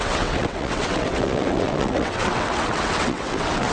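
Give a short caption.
Heavy wind rushing over the microphone of a rider's camera on a launched steel roller coaster, as the train speeds along the launch track and up the tall tower.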